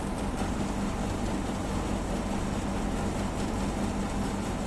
Binckhorst, Laak, The Netherlands - Airco fan mechanical noises
Binckhorst.
Sound of an airco fan goes through changes. Please notice the sudden mechanical "klang" noise at 0:56 which sounds like the rattling near the end of the file.
Recorded with 2 DPA 4060's and an Edirol R-44